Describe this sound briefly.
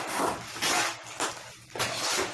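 Large cardboard flat-pack box and sheets being handled: repeated scraping and rustling of cardboard.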